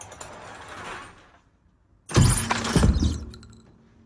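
Shower curtain hooks scraping along a metal rod as the curtain is pulled aside, twice: a softer pull lasting about a second and a half, then a louder, sharper one a little after two seconds in.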